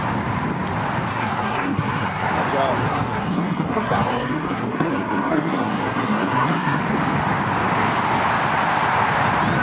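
Open-air soccer field ambience: a steady rushing background noise, with players' distant shouts on the pitch and one short call about four seconds in.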